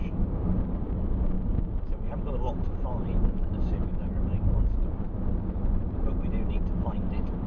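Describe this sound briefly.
Steady road and engine noise of a car cruising at motorway speed, with a low hum running throughout.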